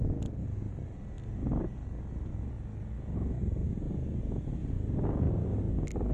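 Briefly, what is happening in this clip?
Engine and road rumble of a vehicle driving up a paved mountain road, heard from on board, with a few sharp ticks or rattles.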